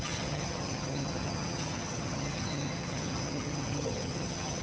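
Industrial textile finishing machinery running steadily: an even, unbroken mechanical noise with thin high whines held above it.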